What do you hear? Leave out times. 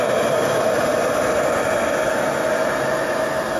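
Hair dryer blowing steadily, pushing fluid acrylic paint across a canvas.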